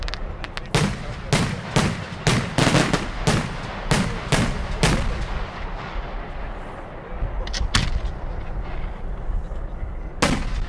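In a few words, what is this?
fireworks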